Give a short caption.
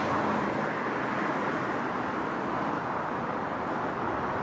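City street traffic.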